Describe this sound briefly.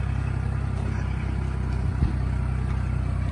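Kubota L4018 tractor's diesel engine running steadily under load as it climbs a stony track.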